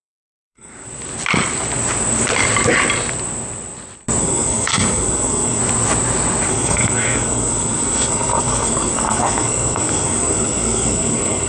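Insects buzzing steadily at a high pitch, fading in after about a second of silence. Over the buzz come scattered sharp thumps and scuffs from two people grappling and stepping on grass, the loudest about a second in and about four and a half seconds in. The sound cuts out and abruptly back in a little before halfway.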